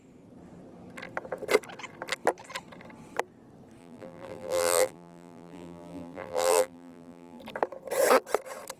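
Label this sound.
cordless drill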